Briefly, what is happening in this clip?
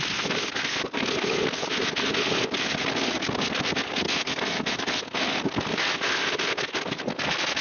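Sandpaper worked back and forth by hand over bodywork: a continuous rough, scratchy rasping full of tiny irregular clicks.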